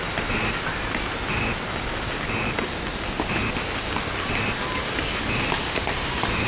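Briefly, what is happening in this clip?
Cicadas in a steady, high-pitched chorus, with scattered faint high clinks and ticks over it.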